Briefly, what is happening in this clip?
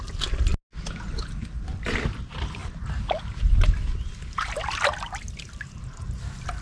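Water sloshing, splashing and trickling as a woven bamboo scoop basket is swept through a shallow pool and lifted out, water draining through its weave.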